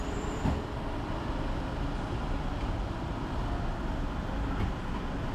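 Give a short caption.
Road traffic: vehicle engines running in a steady, low rumble.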